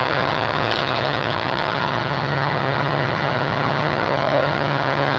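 Mitsubishi Fuso The Great heavy truck's diesel engine running steadily, a low even hum under a broad rumble.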